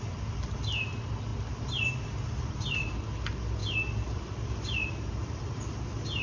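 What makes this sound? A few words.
bird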